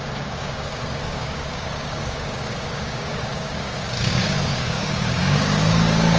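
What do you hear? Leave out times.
Street traffic: a steady hum of passing cars.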